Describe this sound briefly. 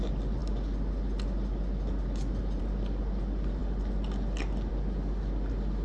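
Magnum Cookies & Cream ice cream bar being bitten and chewed up close: scattered small crunches and mouth clicks as the white coating with cookie bits is eaten off the stick, over a steady low hum.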